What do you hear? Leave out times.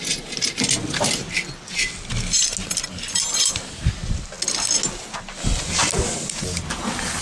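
Scattered knocks, taps and metallic clinks of clay bricks and steel tools being handled on a scaffold during bricklaying.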